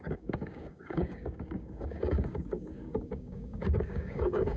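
Scattered faint clicks, scrapes and rustles of plastic packaging being handled and worked loose, with pliers in use.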